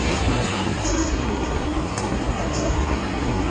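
Steady background noise at an open railway station, with faint short high chirps about every second and a half.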